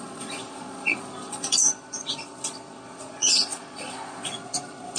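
A person eating pieces of fresh fruit: short, crisp mouth sounds of biting and chewing, with the loudest smacks about two seconds in and again halfway through. A faint steady hum runs underneath.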